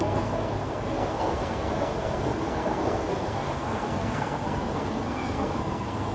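Siemens C651 metro train running between stations, heard from inside the car: a steady rumble of wheels on rail with a low motor hum, easing slightly toward the end.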